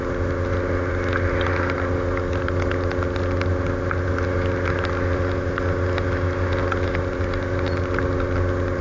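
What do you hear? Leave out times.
Honda CB650F inline-four engine running at a steady cruise.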